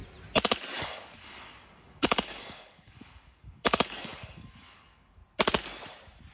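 A .45 ACP Reising Model 50 submachine gun firing on full auto: four short bursts of a few shots each, about a second and a half apart, each followed by a short echo.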